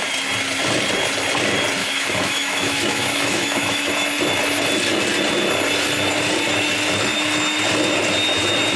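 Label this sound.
hand mixer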